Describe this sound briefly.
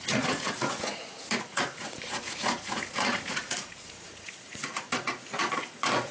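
Irregular metallic clicks and clinks from a Phillips screwdriver and screws being worked on the motherboard inside a steel desktop PC case.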